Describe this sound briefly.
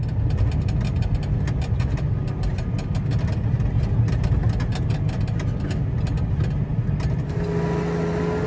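Tractor engine running as it tows a loaded silage trailer.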